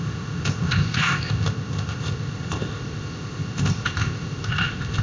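A few faint, scattered computer keyboard keystrokes during code editing, irregularly spaced, with the loudest pair of clicks a little under a second in.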